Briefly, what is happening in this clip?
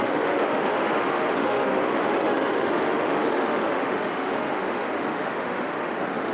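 Rushing airflow over an F5-B electric glider's fuselage, picked up by its onboard camera, swelling and easing slowly as the airspeed changes. A faint steady whine runs underneath.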